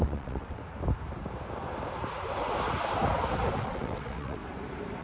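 Distant jet noise from a four-engine Airbus A380 on the runway, a broad rush that swells to a peak about halfway through and then eases slightly. Wind buffets the microphone with low thumps.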